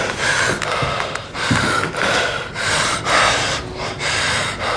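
A man breathing heavily in quick, audible gasps, one about every half second.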